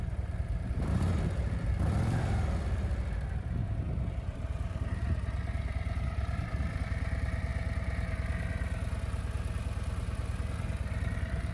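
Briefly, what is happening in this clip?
Harley-Davidson Road Glide's Milwaukee-Eight 117 V-twin idling steadily.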